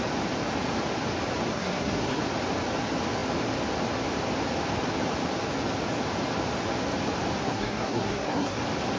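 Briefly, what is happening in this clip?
Small waterfall pouring over rocks into a pool: a steady, unbroken rush of falling water.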